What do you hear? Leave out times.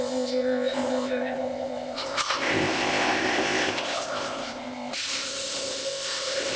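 Juki MOL-254 automatic belt loop machine running through its sewing cycles.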